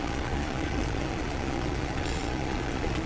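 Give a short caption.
Amtrak passenger train running, heard from inside the coach: a steady rumble of wheels on the rails and the car body, with no break.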